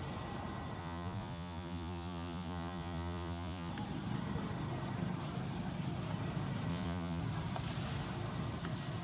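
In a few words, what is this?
insects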